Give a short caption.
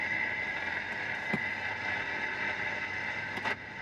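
Steady road and engine noise inside a car cruising on an expressway.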